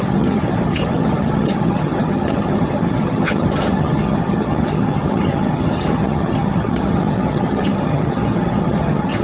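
Close-miked chewing of pork sisig and rice, with scattered short, wet mouth clicks and smacks over a steady background hiss and hum.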